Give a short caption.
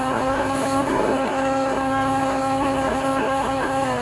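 The TekSumo FPV plane's NTM 28-26 brushless motor and 8x6 propeller are running in flight, heard from the onboard camera as a steady buzzing whine over a constant rush of wind.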